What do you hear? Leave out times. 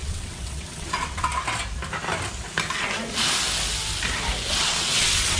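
Metal spatula stirring and scraping through braised tofu in an iron wok while the sauce sizzles.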